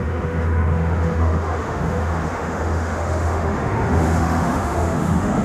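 Steady low rumble of vehicle traffic with a constant low hum.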